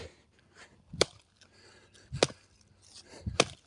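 Short-handled axe chopping into a crooked log laid on its side on a support log: three sharp strikes a little over a second apart, driving in from the side to split a piece that will not stand upright on the chopping block.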